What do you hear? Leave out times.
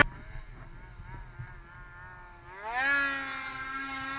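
Two-stroke snowmobile engine revving up and down under throttle, its pitch rising and falling over and over.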